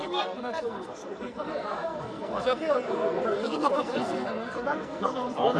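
Speech only: several men talking at once in low, overlapping chatter, with one voice saying "okay" about halfway through.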